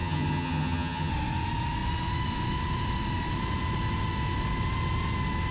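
FPV quadcopter's brushless motors whining at a steady high pitch as the drone cruises, with a low rush of wind over the onboard camera's microphone.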